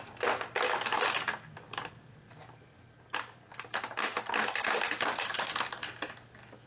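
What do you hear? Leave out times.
Plastic toy links and rings rattling and clicking against a baby activity jumper's tray as a toddler handles them.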